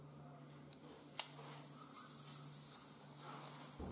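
A single sharp click about one and a half seconds in, as fingers handle a small plastic part on a Panasonic camcorder, over a faint steady low hum.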